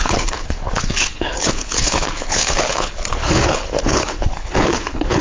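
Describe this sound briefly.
Close-miked biting and crunching of hard frozen buckwheat ice chunks: a dense, irregular run of sharp cracks and crackles as the ice breaks and is chewed.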